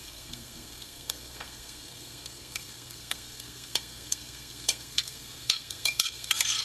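Bacon sizzling in its grease in a frying pan: a steady hiss with scattered sharp pops and clicks that come thicker about four and a half seconds in. The sizzle grows louder near the end.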